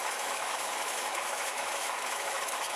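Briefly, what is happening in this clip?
Steady, even running noise of a train, with no separate clacks, horn or other events standing out.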